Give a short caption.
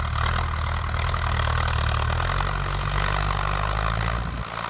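Ford farm tractor's diesel engine running steadily under load as it pulls a plough through the soil.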